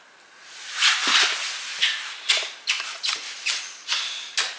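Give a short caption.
Rustling of a padded jacket against a leather sofa as a person leans in to hug a bulldog.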